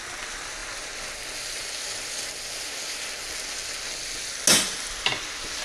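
Creamed spinach sizzling and bubbling in a frying pan as the cream reduces, with a spatula stirring through it. A sharp knock about four and a half seconds in, the loudest sound, with a smaller one just after.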